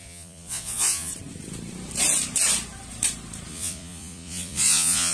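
Repeated short bursts of hissing, the longest and loudest about four and a half seconds in, over a steady low engine hum that sets in about one and a half seconds in.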